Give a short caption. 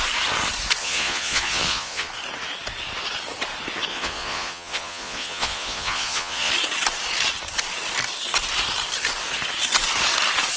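Cross-country skis sliding and scraping along a groomed snow track: a steady hiss that swells and fades with the strides, with scattered sharp clicks.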